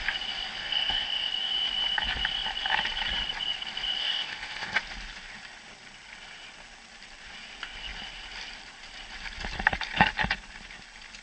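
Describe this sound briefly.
Mountain bike riding over a dirt trail.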